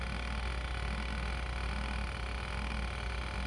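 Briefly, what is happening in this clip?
Seagate ST3211A 210 MB IDE hard drive (a relabelled Conner CFS210A), its spindle running with a steady hum while the head actuator seeks in hdmotion's sweep patterns.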